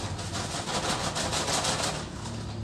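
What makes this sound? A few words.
scooping grit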